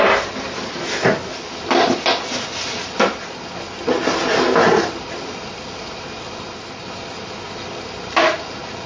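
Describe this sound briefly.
Cardboard shipping box being opened and unpacked: flaps, inserts and packaging rustling and bumping, with irregular knocks against a wooden table.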